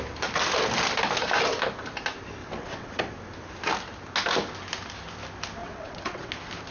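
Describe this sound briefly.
Irregular knocks, clicks and rattles over a low steady hum: objects and fittings in a high-rise apartment rattling and creaking as the building is shaken by an earthquake.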